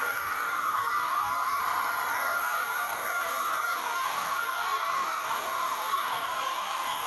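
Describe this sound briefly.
HO-scale model coal train running on its track: the locomotives and a long string of hopper cars roll past with a steady rolling and rattling hiss.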